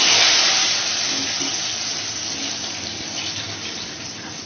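Pakoras frying in hot oil: a loud, even sizzle that starts suddenly and slowly dies down.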